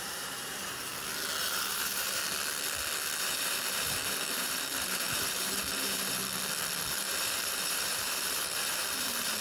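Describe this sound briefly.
Pen-style tattoo machine running with a steady whir as its cartridge needle works black ink into the skin.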